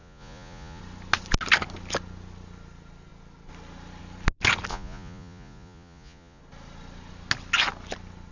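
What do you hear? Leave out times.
A car tyre rolling over plastic toys and crushing them.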